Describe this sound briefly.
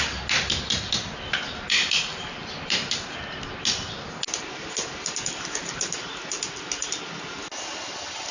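Pink-dyed century eggs being cracked and their shells picked off by hand.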